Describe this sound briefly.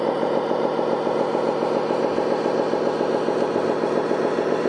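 Sound module of a radio-controlled Scania model truck playing a diesel engine sound through its small loudspeaker.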